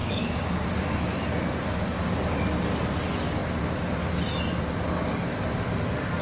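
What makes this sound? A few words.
lorikeet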